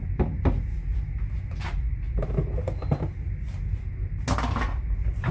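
Kitchen handling sounds: a few light knocks and clatters as a silicone spatula and other items are set down on the counter, then rustling of a plastic bag being handled, over a low steady hum.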